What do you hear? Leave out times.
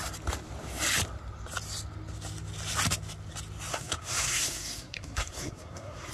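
Heavy cotton canvas of a bell tent being pulled and unrolled by hand: scattered rustles, scrapes and soft bumps of the fabric.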